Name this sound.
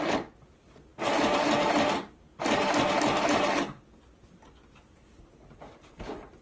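sewing machine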